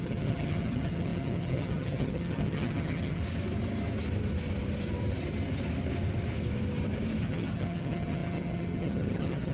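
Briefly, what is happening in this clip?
KA Sancaka's stainless-steel passenger cars rolling past close by as the train pulls out of Yogyakarta Tugu station, a loud, steady rumble of wheels on the rails. Faint thin whining tones come and go over it.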